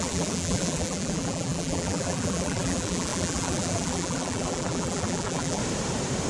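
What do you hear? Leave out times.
Rough sea surf breaking over rocks and washing up a sandy beach.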